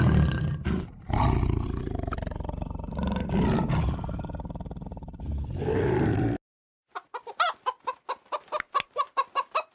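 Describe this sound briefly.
A sequence of separate animal calls.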